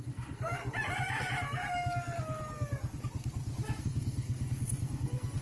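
A rooster crowing once, a single call of about two seconds starting just under a second in and falling in pitch at the end. An engine runs steadily underneath.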